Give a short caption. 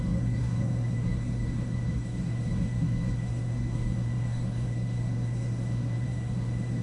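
Steady electrical mains hum with faint hiss and a few thin high whine tones on the audio line, with no other sound over it.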